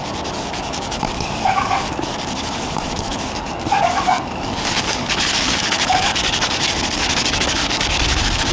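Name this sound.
rag rubbing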